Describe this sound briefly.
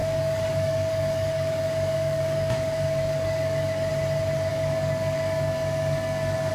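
Vacuum pump running steadily, a low hum under a constant whine, drawing vacuum on a bagged carbon fibre layup.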